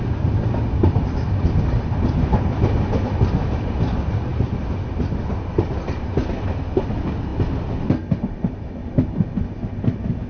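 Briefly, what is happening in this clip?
Himsagar Express passenger train running along the line, heard from the side of a moving coach: a steady rushing running noise with wheels clattering over the rails.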